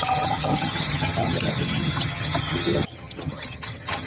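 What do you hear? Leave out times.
Steady hiss from guava purée cooking in a pan over a wood fire, with faint clucks.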